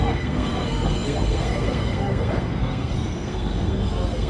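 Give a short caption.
Elevated subway train running on steel rails, with a steady low rumble and several high wheel-squeal tones that fade in and out.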